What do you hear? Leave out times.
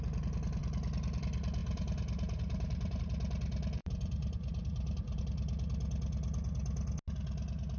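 Harley-Davidson Fat Bob 114's 1.9-litre Milwaukee-Eight V-twin idling steadily through a Cobra USA 2-into-1 exhaust.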